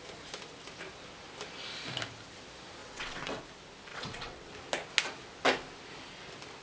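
Scattered metallic clicks and knocks from handling the parts of a cut-open refrigerator compressor, with three sharp, louder knocks about four and a half to five and a half seconds in.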